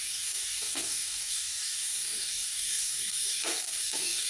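Chopped garlic sizzling in hot olive oil in a large pan, a steady hiss. A utensil stirring it knocks against the pan once about a second in and a few times near the end.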